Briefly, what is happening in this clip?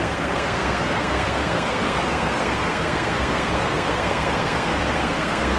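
Steady thunderstorm rain falling: an even, unbroken hiss with no thunderclaps.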